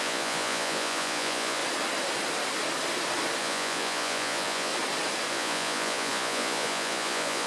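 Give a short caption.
Shallow mountain stream rushing steadily over stones and small riffles, an even, unbroken water noise.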